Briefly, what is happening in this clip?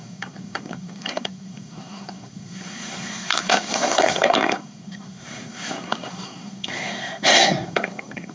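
Small plastic toy figures handled on a plastic playset over carpet.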